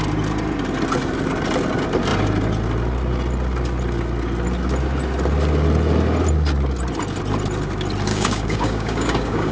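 GAZ-69's four-cylinder flathead engine running in low range, heard from inside the cab, its note rising and falling with the throttle and strongest about five and a half seconds in. Scattered knocks and rattles of the body over rough ground sound through it.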